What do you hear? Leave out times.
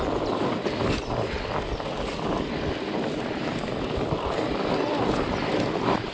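Wind rushing over the microphone and a mountain bike's tyres rolling over a dirt singletrack, with scattered small clicks and rattles from the bike.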